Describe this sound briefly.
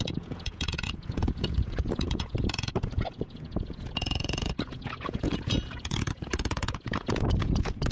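Long pry bar and hammer knocking and prying rotted marine plywood out of a fiberglass boat transom: a steady run of many knocks and scrapes as the wood is broken loose and delaminated from the fiberglass skin.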